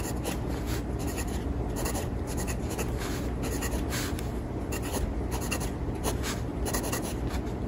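Steel medium nib of a Ranga Salmon fountain pen scratching faintly across notebook paper as a word is handwritten. It is a run of short, irregular scratches, one for each pen stroke.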